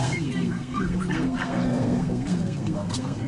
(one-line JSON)
{"title": "Malampa Province, Vanuatu - Kava bar in the evening", "date": "2011-08-08 20:30:00", "description": "Men sitting and drinking Kava, chatting and spitting as they do every evening", "latitude": "-16.32", "longitude": "168.01", "altitude": "23", "timezone": "Pacific/Efate"}